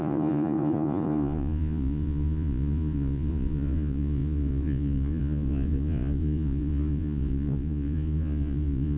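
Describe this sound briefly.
Boeing 737-800 with CFM56 engines in flight, heard inside the cabin: a loud, steady mix of engine hum and airflow.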